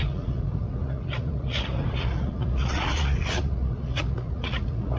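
Flat steel trowel scraping wet acrylic stucco finish across a sample board in a series of short strokes, with one longer scrape about three seconds in, laying on the first coat.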